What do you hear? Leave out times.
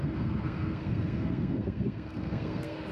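Boeing 767's twin turbofan engines at taxi power, a steady jet whine over a low rumble.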